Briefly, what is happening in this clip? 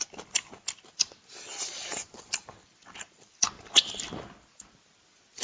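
Close-miked chewing and wet mouth clicks of someone eating meat off a lamb leg bone. Many scattered sharp clicks and crunches come through.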